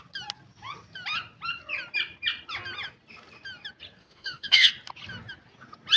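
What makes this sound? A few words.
parakeet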